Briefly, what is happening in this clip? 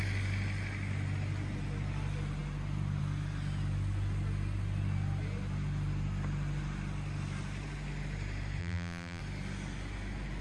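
Steady low engine hum at a constant pitch, with no revving.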